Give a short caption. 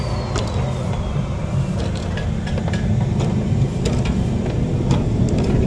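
Low engine rumble of passing road traffic.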